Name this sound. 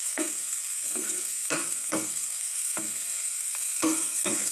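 frying garlic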